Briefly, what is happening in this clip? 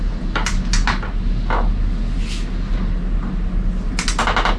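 Scattered sharp metallic clicks and taps from hand work on a mountain bike's crank and drivetrain.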